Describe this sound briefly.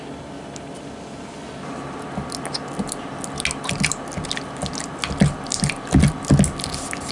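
Cream cheese packaging being opened by hand.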